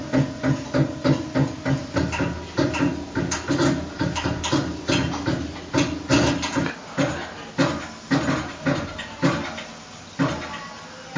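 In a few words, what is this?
reel mechanism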